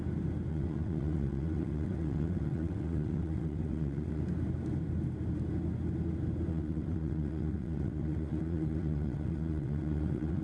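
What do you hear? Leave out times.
Steady cabin noise of a Boeing 737-800 in flight, heard from inside the cabin: the low, even drone of its CFM56-7B turbofan engines and the rush of air along the fuselage.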